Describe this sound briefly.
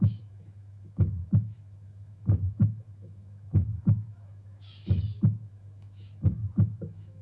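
Show soundtrack of a slow heartbeat.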